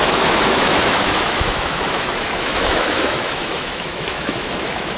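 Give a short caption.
Small waves washing in on a pebble beach.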